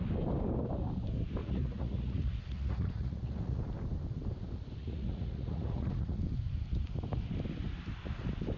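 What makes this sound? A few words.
wind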